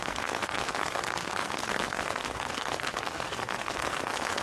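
Steady rain pattering on the tent's rainfly, heard from inside the tent as a dense, even patter of drops.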